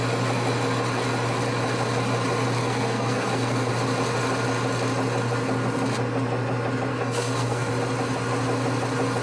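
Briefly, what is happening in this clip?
Metal lathe running under power during a turning cut.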